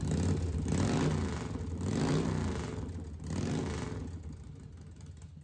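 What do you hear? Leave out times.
Harley-Davidson Dyna's V-twin engine starting and running through new stainless steel shotgun drag pipes. It is revved up and down repeatedly.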